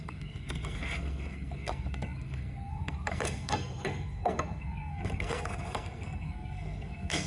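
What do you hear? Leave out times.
A clear plastic blister pack being pulled apart and handled.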